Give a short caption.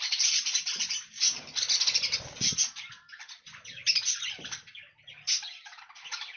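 A flock of budgerigars chattering and warbling together, many overlapping high, quick calls with no pause.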